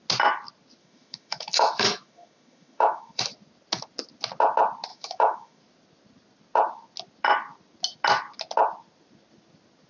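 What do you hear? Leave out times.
Lichess piece-move sounds.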